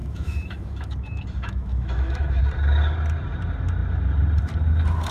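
Bruder toy wheel loader pushed by hand along a plastic low-loader trailer toward its metal ramp. Its big plastic tyres rumble and scrape for the last few seconds, with scattered clicks, over a steady low rumble.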